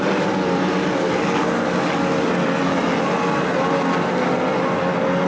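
Racing powerboat's engine running at high speed as the boat planes past, a steady engine note with the wash of water beneath it.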